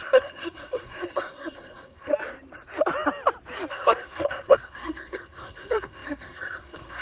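A man laughing heartily in a long run of short bursts of voice, rising and falling in pitch, two or three a second.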